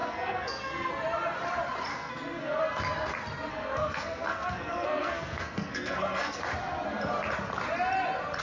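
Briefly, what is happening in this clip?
Basketball dribbled and bouncing on a hardwood gym floor during play, a string of sharp bounces that echo in the hall, over the steady chatter of spectators and players.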